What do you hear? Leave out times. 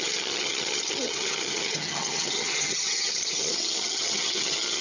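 A batter-coated green gram ball deep-frying in hot coconut oil in an iron kadai: a steady sizzle.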